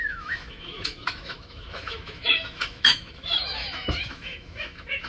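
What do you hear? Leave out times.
A metal spoon clinking and scraping against a ceramic bowl while scooping rice, a dozen or so irregular sharp clicks, with close-up chewing and mouth sounds between them.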